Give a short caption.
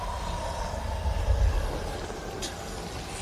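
Film soundtrack.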